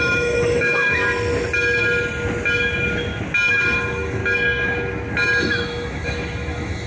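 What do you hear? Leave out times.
Frisco 1630, a 2-10-0 steam locomotive, moving slowly past with its bell ringing in a steady rhythm over a hiss of steam.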